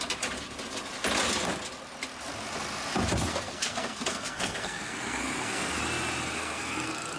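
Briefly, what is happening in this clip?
Automated side-loader garbage truck emptying a wheeled trash cart: a run of knocks and bangs as the arm shakes the cart out over the hopper and brings it back down, over the diesel engine's low running. A rising whine follows as the truck's engine and hydraulics work.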